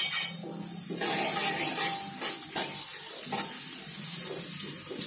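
Sliced garlic sizzling in hot oil in a steel wok: a sharp clack of a metal spatula against the plate, then about a second and a half in a steady hiss of frying sets in, with light scrapes and taps of the spatula.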